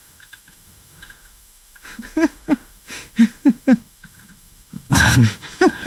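A run of short, high whimpering vocal sounds, then a loud breathy outburst about five seconds in and two more brief whimpers.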